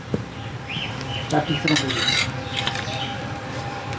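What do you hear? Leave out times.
Steel spoon scraping and clinking against a glass jar and a steel bowl as a dry fried snack mix (chanachur) is scooped out and tipped in.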